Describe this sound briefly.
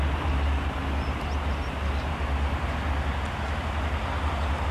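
Diesel-electric locomotive hauling a passenger train away, a steady low engine rumble with the running noise of the coaches on the rails.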